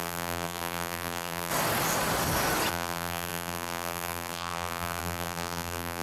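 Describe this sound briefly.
Steady high-pitched insect chorus that swells and fades gently, over faint open-air background.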